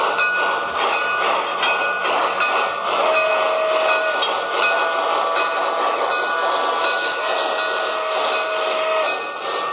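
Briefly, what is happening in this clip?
Model steam locomotive's onboard sound running: steady chugging exhaust.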